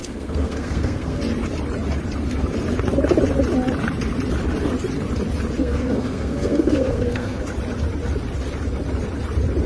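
Racing pigeons cooing in their loft, several low calls overlapping, louder about three seconds in and again around seven seconds.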